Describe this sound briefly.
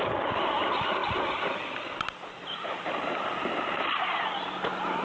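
Losi XXX-T electric RC truck's 10-turn motor whining as it is driven and throttled on sand, its pitch rising and falling.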